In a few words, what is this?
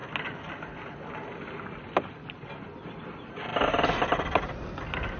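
oil well pump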